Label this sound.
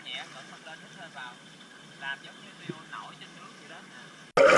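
water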